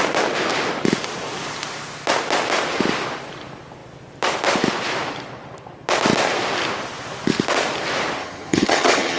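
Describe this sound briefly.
Fireworks display: aerial shells bursting one after another, each a sharp bang with a fading tail.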